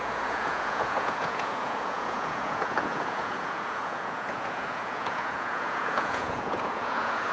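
Steady noise of road traffic, the tyres of passing cars swelling and fading now and then.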